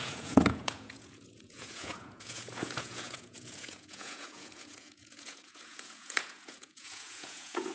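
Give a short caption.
Plastic bubble wrap and cardboard crinkling and rustling as a bubble-wrapped package is handled and lifted out of a cardboard box.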